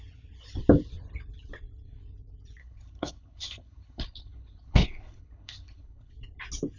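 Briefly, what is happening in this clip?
Cardboard TV box and its plastic-wrapped packing pieces being handled: scattered scrapes, taps and crinkles as pieces are pulled out and the box is tipped, with a few sharper knocks of cardboard.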